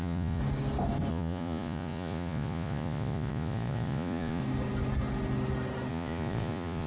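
An engine running steadily, giving a constant low drone with a steady hum.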